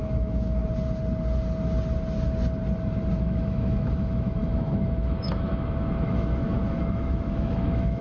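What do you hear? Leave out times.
Shinkansen bullet train running at speed, heard from inside the passenger cabin: a dense, steady low rumble with a thin whine that slowly rises in pitch.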